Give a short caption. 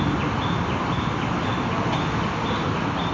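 Outdoor ambience.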